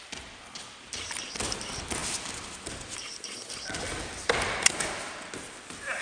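Bare feet shuffling and thudding on gym mats as two grapplers push and pull each other standing, with two sharp slaps about four and a half seconds in.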